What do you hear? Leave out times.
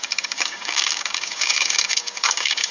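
Hand screwdriver turning screws out of the plastic housing of a Toyota Ipsum heater control unit: an irregular run of small clicks and scrapes of metal on plastic.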